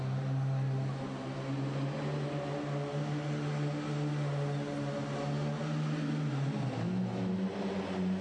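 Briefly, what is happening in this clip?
Gintani-tuned Lamborghini Aventador SVJ's V12 running at low speed with a deep, steady drone.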